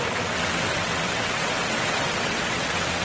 E 53rd St, New York, NY, USA - Artificial Waterfall at 601 Lex Ave
Sounds from the artificial waterfall at 601 Lex Ave recorded at street level, with sounds of traffic bleeding into the sounds of the water.
This waterfall is relatively new and substitutes the original and much bigger artificial waterfall/fountain designed by Hideo Sasaki in the 1970s. The original goal of this waterfall feature was to "mask much of the street noise and add to the feeling that the passerby is free from the congestion of the street (1977)."